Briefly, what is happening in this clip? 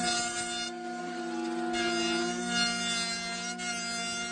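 Electric jointer running with a steady motor hum while a board is fed over its cutter head.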